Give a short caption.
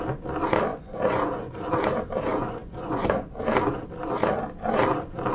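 Folding Ambutech white cane with a standard (non-rolling) marshmallow tip sliding side to side across a hardwood floor.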